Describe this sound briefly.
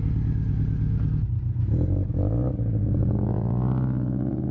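Turbocharged Subaru BRZ's flat-four engine idling with a steady low note.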